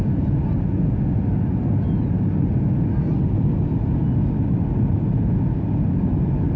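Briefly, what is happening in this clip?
Steady low rumble of a Boeing 737-900ER's cabin on approach: engine and airflow noise heard from a window seat over the wing.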